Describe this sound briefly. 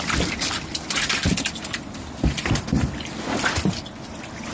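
Live tilapia flapping in shallow water in a tub as hands sort through them.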